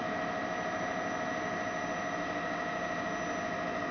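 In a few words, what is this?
helicopter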